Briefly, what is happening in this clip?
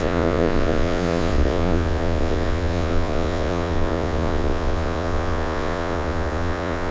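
Atlantic surf breaking and washing up the beach in a steady rush, with wind rumbling on the microphone.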